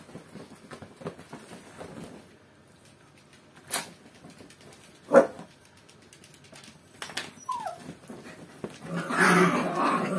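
Miniature pinschers playing: faint rustling at first, a sharp yip near the middle, a short falling whine, then a burst of growling about two seconds from the end.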